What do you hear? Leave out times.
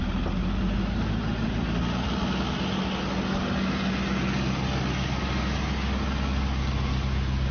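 A Ford 6.7 L Power Stroke turbo diesel idling steadily.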